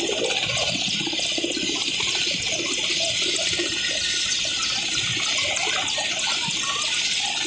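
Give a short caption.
Mi-17-type military transport helicopter running on the ground: a steady rushing hiss from its turboshaft engines and rotor, with a thin high whine.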